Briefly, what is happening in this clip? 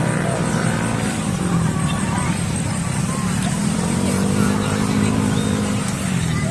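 Road traffic: motor vehicles passing, their engine pitch rising and falling as each goes by, under the babble of people's voices.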